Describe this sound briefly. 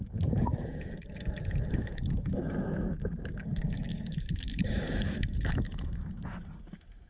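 Muffled rushing and gurgling of water heard through an action camera's underwater housing while diving, with scattered knocks.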